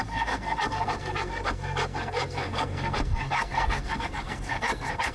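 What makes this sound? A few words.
rasp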